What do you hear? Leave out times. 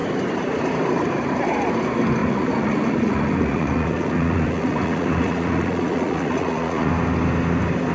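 M106 mortar carrier's engine running under way, heard from the driver's position, its pitch rising and falling gently with the throttle over a steady rumble of the moving tracked vehicle. It runs without faltering, its fuel-system problems fixed.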